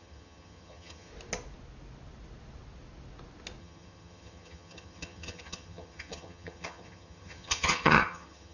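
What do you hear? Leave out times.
Hard plastic clicks and taps as an opened Coleco controller's circuit board and plastic shell are handled and pressed together, with a small screwdriver working on them. The clicks are scattered.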